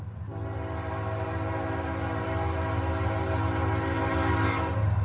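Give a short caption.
A freight train's diesel locomotives sound a multi-note air horn in three blasts.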